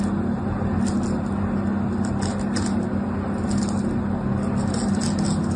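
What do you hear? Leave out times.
A craft knife blade scoring lines into a bar of soap.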